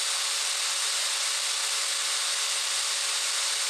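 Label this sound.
bandsaw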